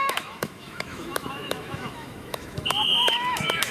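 Players shouting on a football field: a short call right at the start and louder shouts about three seconds in, with scattered sharp taps and clicks between them.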